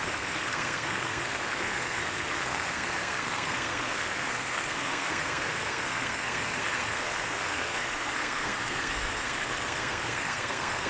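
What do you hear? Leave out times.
Shallow mountain river rushing and babbling over stones, a steady, even flow.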